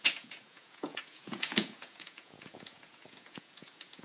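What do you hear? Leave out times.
Kittens' claws and paws clicking, catching and tapping on a mesh sweater drying rack and its plastic frame as they play. Quiet, irregular clicks.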